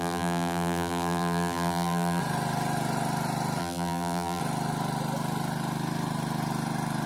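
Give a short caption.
Agricultural tiller engine running steadily.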